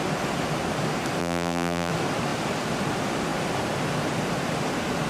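River water rushing steadily, an even unbroken hiss with no change.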